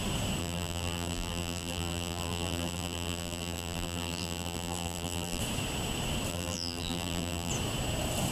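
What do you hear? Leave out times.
Steady outdoor rumble, like distant traffic.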